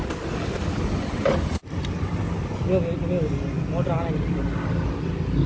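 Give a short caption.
A Suzuki Gixxer SF 250's single-cylinder engine running, with wind rushing over the microphone while riding at speed.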